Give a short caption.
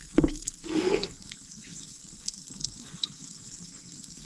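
Water running steadily.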